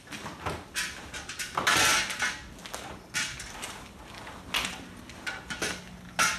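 Footsteps crunching over broken glass and debris on a hard floor: irregular crunches and scrapes, the loudest a longer crunch about one and a half seconds in, with a short high ring near the end.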